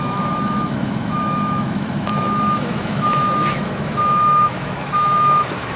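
Emergency vehicle's backup alarm beeping while it reverses: one steady-pitched beep about once a second, growing louder, over the drone of an idling engine.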